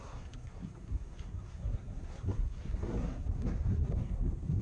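Wind buffeting the microphone, a low rumble that grows louder about halfway through, over small waves lapping against a kayak's hull at sea.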